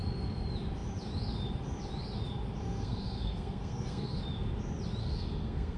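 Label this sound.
bird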